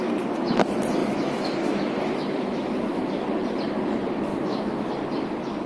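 Outdoor ambience: a steady background hiss with small birds chirping now and then, and one sharp click about half a second in.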